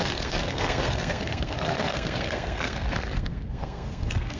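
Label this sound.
plastic bag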